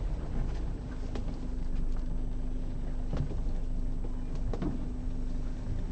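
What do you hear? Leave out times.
Force Gurkha's diesel engine running steadily at low revs, heard from inside the cab, with a few sharp knocks and rattles from the vehicle over rough ground.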